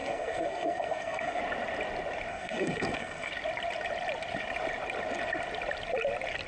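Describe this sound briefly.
Churning water of a waterfall's plunge pool heard from underwater through an action-camera housing.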